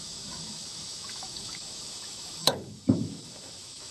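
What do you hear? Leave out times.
Steady, high-pitched chorus of insects droning in the background. A few short knocks and bumps come from handling a fish in a landing net against the side of the boat.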